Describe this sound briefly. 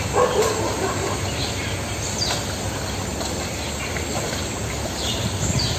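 Outdoor ambience: many small birds chirping, with a steady low hum underneath.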